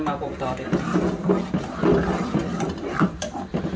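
Steel ladle stirring milk in an aluminium saucepan, with light scrapes and one sharp clink against the pot about three seconds in. Voices talk in the background.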